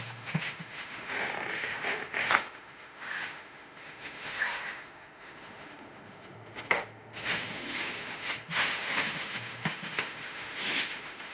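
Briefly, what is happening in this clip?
Clear plastic wrapping sheet rustling and crinkling in irregular bursts as it is handled and pulled back off a treadmill packed in a cardboard box.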